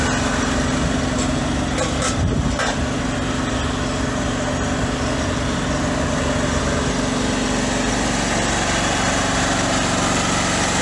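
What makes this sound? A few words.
truck engine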